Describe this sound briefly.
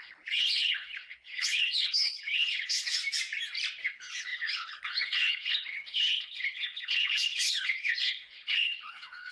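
A pair of budgerigars warbling and chattering nonstop, with many short sharp squawks mixed into the chatter. This is budgie mating chatter, the kind played to bring pet budgies into breeding condition.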